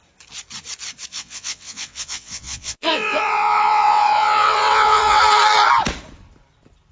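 A dog's claws scraping the concrete sidewalk in quick strokes, about seven a second, as it kicks back with its hind legs. About two and a half seconds in this gives way to a loud held note with many overtones, which cuts off suddenly about three seconds later.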